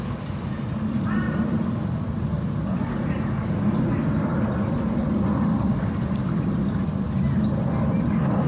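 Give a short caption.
A low steady background hum with soft, faint rustles of yarn and thread as a small crocheted piece is handled and hand-sewn with needle and thread.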